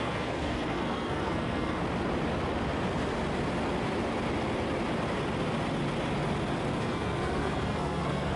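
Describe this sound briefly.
Steady, loud drone of idling semi trucks' diesel engines, with faint steady engine tones running through it.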